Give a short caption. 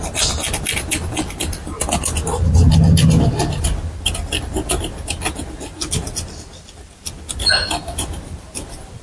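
Wooden stylus scratching the black coating off a scratch-art card.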